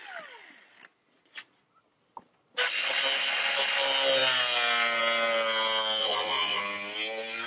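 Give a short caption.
Electric power tool trimming a car bumper. It runs in four bursts that cut in and out abruptly, and its pitch wavers and sags while it cuts.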